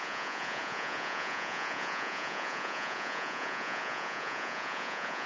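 A large seated audience applauding, steady dense clapping throughout.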